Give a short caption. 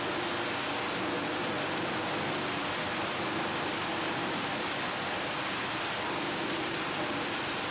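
20 TPH industrial wood chipper and its rotary mesh screen running: a loud, steady rushing noise with a faint steady hum underneath.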